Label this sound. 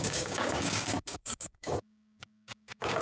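dice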